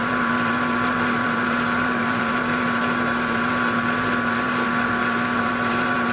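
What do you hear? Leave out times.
Grizzly G0705 gear-head mill/drill running steadily, a constant motor hum with a high gear whine over it.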